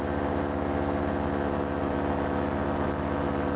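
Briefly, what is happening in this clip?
Paramotor engine and propeller running steadily in flight, a loud even drone heard from the pilot's seat.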